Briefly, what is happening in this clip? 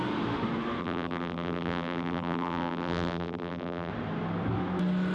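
Several GT3 race cars with V10 engines, an Audi R8 LMS among them, driving past on a wet circuit. The engine notes rise through a series of quick upshifts and fall again as the cars brake and change down, over the hiss of tyres on the wet track.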